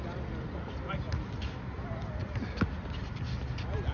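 Basketball game on an outdoor court: a steady low rumble with faint voices, and a few sharp knocks of the ball on the court, the clearest about three seconds in.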